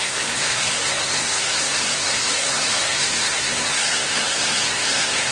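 Vacuum cleaner running steadily, a loud even hiss; its suction is what drives the homemade wooden air engine.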